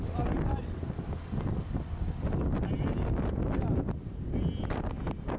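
Strong wind buffeting the microphone, a steady low rumble, with a few brief voice sounds.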